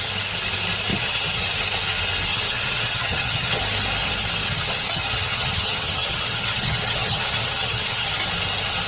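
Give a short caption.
Hot frying pan sizzling steadily as boiled, steaming instant noodles are tipped from a steel pot onto frying bacon, ham and carrot. A few light clicks come through the sizzle.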